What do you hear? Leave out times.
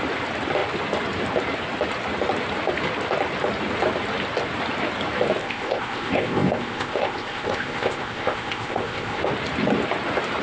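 A cow being milked by hand into a plastic bucket.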